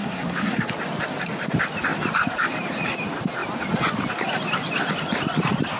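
Dogs play-wrestling, a Great Dane among them: short whines and yips come in scattered bursts, with soft low thumps mixed in.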